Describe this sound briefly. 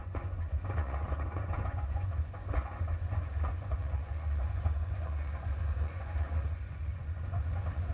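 Onboard sound of a long-travel Subaru Outback driving fast down a gravel track: a steady low rumble of road and wind.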